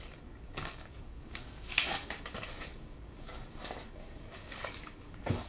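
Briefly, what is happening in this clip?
Rustling and crinkling of packaging as items are lifted out of a cardboard box, among them a clear plastic bag, with scattered knocks and handling noises.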